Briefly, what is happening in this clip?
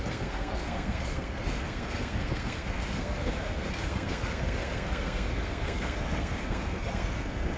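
Freight train of empty bogie flat wagons rolling past close by: a loud, steady rumble of wheels on rail that holds throughout.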